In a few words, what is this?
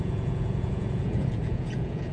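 vehicle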